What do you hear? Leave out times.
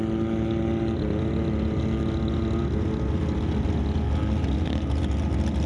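Sand rail engine revving up and down as the car launches across the sand.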